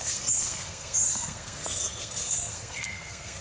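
Long-tailed macaque giving a run of short, high-pitched squeals, about five in quick succession, each rising then falling in pitch.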